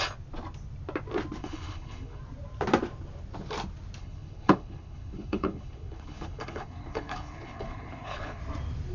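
Kitchen handling clatter: a plastic jar and spoon being handled and things set down on a wooden table, heard as about eight separate sharp clicks and knocks. A soft rustling comes near the end.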